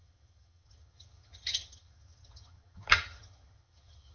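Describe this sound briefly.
A large kitchen knife cutting raw rabbit into joints on a wooden cutting board.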